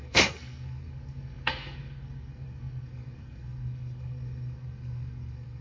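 A sharp metallic clack, then a lighter click about a second later, as a bench-vise-mounted brake-line flaring tool and a steel brake line are handled. A steady low hum runs underneath.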